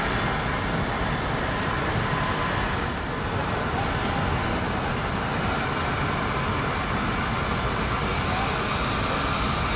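Steady distant vehicle rumble with no distinct events.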